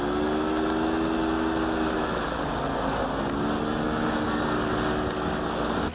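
Single-cylinder Bajaj Pulsar 200 NS motorcycle engine driving the propeller of a homemade powered paratrike, running hard under a loud rushing noise. The engine note sags briefly about halfway through and climbs back, then the sound cuts off abruptly near the end.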